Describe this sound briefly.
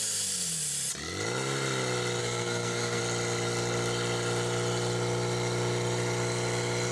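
Portable fire pump's engine running at high revs, pumping water through the hoses to the spray jets.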